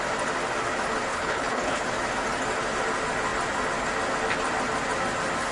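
Metal lathe running steadily while its cutting tool faces a spinning flange: a continuous mechanical hum of motor and gearing mixed with the noise of the cut.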